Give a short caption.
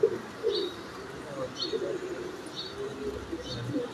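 Pigeons cooing in repeated short low calls.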